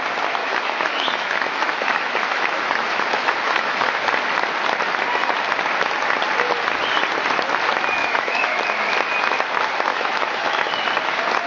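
A large theatre audience applauding: dense, steady clapping from many hands, with a few short high calls rising above it.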